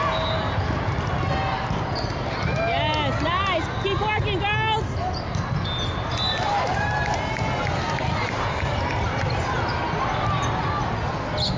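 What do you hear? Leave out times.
Volleyball rally.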